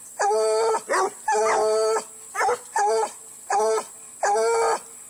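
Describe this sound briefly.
Bluetick coonhound barking up into a tree. About ten loud barks come in a steady rhythm, each a clear pitched note.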